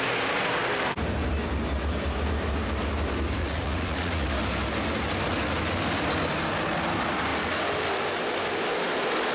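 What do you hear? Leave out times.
A field of dirt late model race cars racing on a dirt oval, their V8 engines running hard together, with pitches rising and falling as the cars go through the turns.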